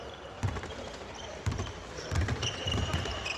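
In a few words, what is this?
basketball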